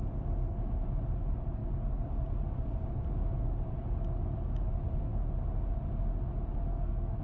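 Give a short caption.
Car cruising at a steady speed, heard from inside the cabin: a constant low rumble of road and tyre noise with a steady engine hum.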